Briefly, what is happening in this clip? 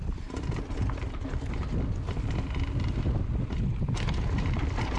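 Mountain bike descending fast on a dirt trail, heard from a camera mounted on the bike: heavy wind rumble on the microphone with tyres on loose dirt and the bike rattling over bumps.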